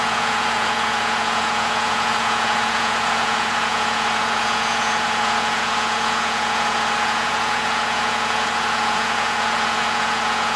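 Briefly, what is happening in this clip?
Tow truck engine idling, a steady hum with a few constant tones.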